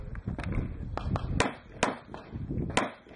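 Handgun shots fired during a practical pistol stage: fainter cracks early on, then four sharp shots in two quick pairs about half a second apart, around one and a half and three seconds in.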